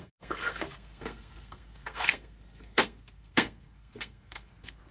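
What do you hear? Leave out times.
Curved billhook knife working a green bamboo pole.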